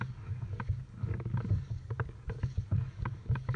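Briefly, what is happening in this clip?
Water splashing and slapping against a kayak hull as it moves through choppy sea, in uneven surges, over a steady low rumble of wind buffeting the microphone.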